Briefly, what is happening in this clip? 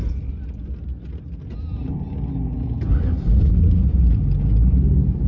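A car engine accelerating hard and slowing again, its pitch rising and falling repeatedly.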